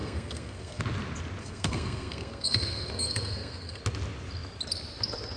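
Basketball being dribbled on a court, a few bounces about a second apart, with sneakers squeaking on the floor from about halfway through.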